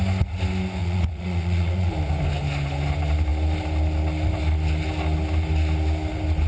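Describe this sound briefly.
Jet ski engine running hard at speed, with water rushing past the hull.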